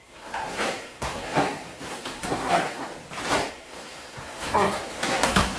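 Taekwondo uniform (dobok) snapping and rustling, with bare feet on the mat, as a poomsae is performed: a string of sharp sounds starting about half a second in, roughly one or two a second.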